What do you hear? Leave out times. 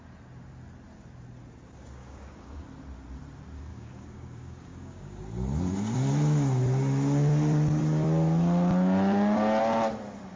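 BMW 1M's twin-turbo straight-six, breathing through an Akrapovič exhaust, idling steadily with a low hum.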